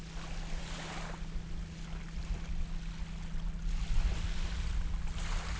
Soundscapes > Nature
Soft Waves With Slow Boat In Distance
Recorded with Zoom H6 XY-Microphone. Location: Aegina / Greece; placed on a stone on the beach close to the sand surface and the waves
beach, boat, field-recording, nature, ocean, sand, sea, water, waves